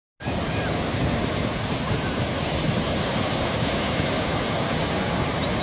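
Steady rushing noise of wind and sea water.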